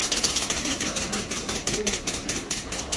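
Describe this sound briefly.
A kit-built flapping-wing toy flyer beating its wings after launch.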